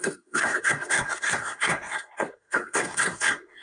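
Wooden shoulder plane taking quick short strokes across pine end grain, a dry scraping rasp about three or four times a second with a brief pause midway. The blade is cutting the soft end grain.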